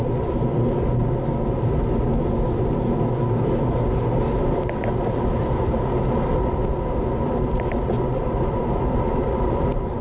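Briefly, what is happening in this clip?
Steady wind rush and tyre-on-asphalt rumble picked up by an action camera riding on a moving road bike, loud and unbroken.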